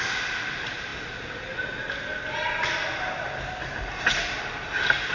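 Ice hockey play close to the goal: skates scraping the ice, with two sharp cracks of stick or puck about three and a half and four and a half seconds in, over faint voices in the rink.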